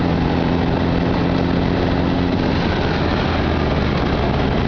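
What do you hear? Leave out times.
Off-road dune buggy's engine running under way, heard from the open cockpit under a steady rush of wind and road noise. The engine note shifts in pitch a few times as the speed changes.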